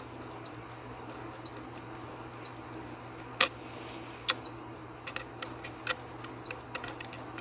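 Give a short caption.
Steel tweezers and pegwood clicking and tapping against the metal parts of a watch movement during reassembly: scattered sharp ticks, in small clusters, about a dozen in all. Under them runs the steady hum of a clothes dryer.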